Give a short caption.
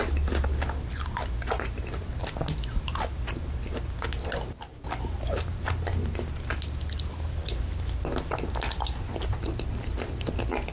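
Close-miked eating of Baskin-Robbins ice cream: wet mouth and chewing sounds with many small crackles and crunches from the bits mixed into the ice cream.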